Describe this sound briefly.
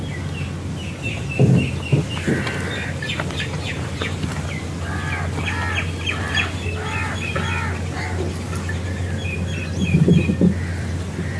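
Birds chirping and calling: quick high chirps throughout.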